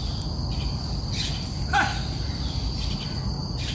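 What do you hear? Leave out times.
Outdoor park ambience: insects trilling in a steady high-pitched drone over a low, steady rumble, with scattered faint bird calls.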